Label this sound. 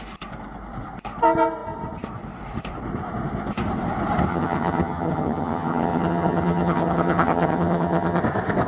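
diesel locomotive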